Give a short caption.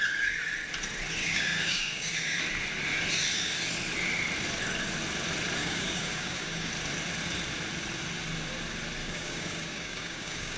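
Go-kart engine running steadily under throttle.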